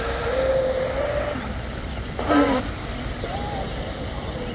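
Pro Boat Blackjack 24 brushless RC catamaran running across the pond, its motor a thin distant whine that rises slightly and then drops away about one and a half seconds in. Wind on the microphone throughout, with a brief pitched call or voice about halfway.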